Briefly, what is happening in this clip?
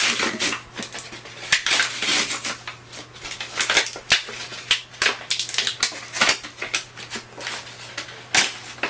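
Plastic blister pack on a card backing being pried and torn open by hand: a run of sharp crackles and clicks with bursts of crinkling plastic.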